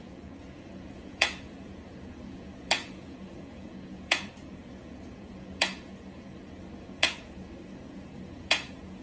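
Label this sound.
metronome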